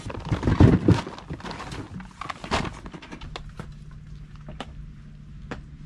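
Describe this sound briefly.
Handling noise of a heavy portable power station and battery being set down on a plastic groundsheet: a few thumps and knocks with crinkling of the sheet. Later come scattered light clicks over a faint, steady low hum.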